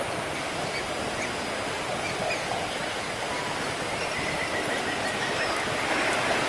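Steady outdoor rushing noise with no clear rhythm, with a faint thin tone about two-thirds of the way through.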